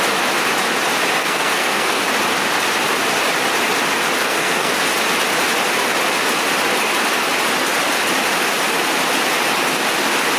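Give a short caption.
Steady, even rushing noise, like running water or rain, unchanging throughout.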